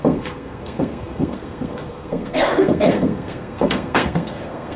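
Dry-erase marker squeaking and tapping on a whiteboard in short strokes while letters are written, the loudest cluster of strokes about two and a half to three seconds in.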